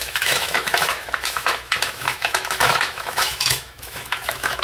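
Packaging crinkling and rustling in a quick, irregular run of small clicks and taps as a diamond-painting toolkit packet is worked open by hand.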